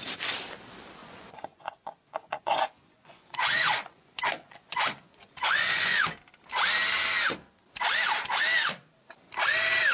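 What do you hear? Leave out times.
Cordless screwdriver driving screws into a plastic tool housing: about six short runs, each motor whine rising as it starts and falling as it stops.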